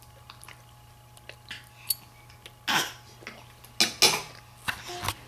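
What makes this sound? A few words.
baby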